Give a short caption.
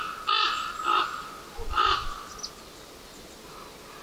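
Crows cawing in repeated bouts of short, harsh calls, several quick caws at a time, with a few faint small-bird chirps in between.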